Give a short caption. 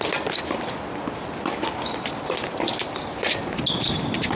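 Tennis play on a hard court: sharp knocks of a tennis ball being struck by rackets and bouncing on the court, mixed with players' footsteps.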